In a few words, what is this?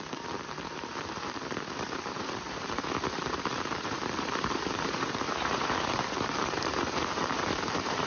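rain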